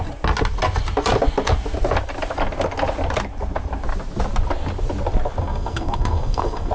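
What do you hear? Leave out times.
Big Shot die-cutting and embossing machine hand-cranked, its rollers pulling the plastic cutting plates and an embossing folder through. A low rumble comes with irregular clicks and knocks from the plates and the machine, which wobbles a little on the table.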